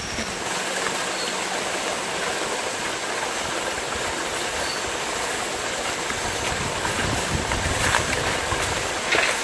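Steady rushing outdoor noise, with footsteps and tall grass brushing past a few times, most clearly near the end.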